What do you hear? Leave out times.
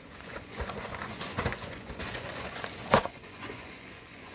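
Yellow padded mailing envelope being handled and torn open, crinkling and rustling with scattered sharp crackles.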